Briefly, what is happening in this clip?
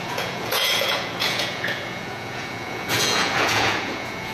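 Metal cocktail shaker tin and glassware being handled on a bar counter: a handful of separate clinks and knocks at irregular intervals, with a low steady room background between them.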